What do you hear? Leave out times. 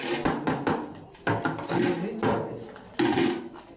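Perforated steel skimmer clanking and scraping against a large steel pan of chopped salad.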